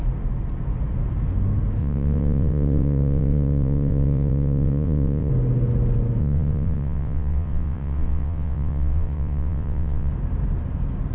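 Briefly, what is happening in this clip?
Ford Mustang GT's 5.0 V8 engine running while driving, with steady road noise underneath.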